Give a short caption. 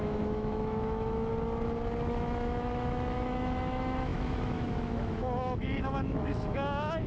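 Kawasaki ZX-10R's inline-four engine running at a steady cruise, heard from the rider's seat with wind noise.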